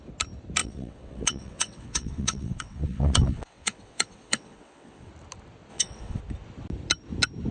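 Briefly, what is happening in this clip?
Metal striking metal as a tool is hammered into the top of a wooden log.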